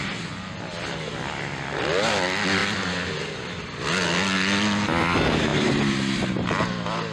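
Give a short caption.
250cc motocross bikes racing on a dirt track, the engines revving hard and backing off so the pitch climbs and falls again and again as riders pass and take corners.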